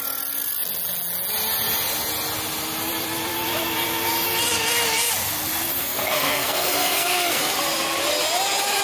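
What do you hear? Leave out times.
Motor of a radio-controlled offshore racing boat running at speed on the water.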